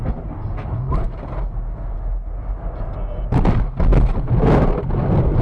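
Steady car-cabin road rumble with a few light clicks, then, about three seconds in, a loud run of knocks and thumps with rattling lasting about two seconds as the dashcam is jolted and shaken.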